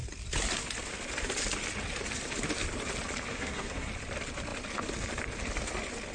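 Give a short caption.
Mountain bike descending a rocky trail: tyres rolling over rock and gravel, with frequent knocks and rattles from the bike.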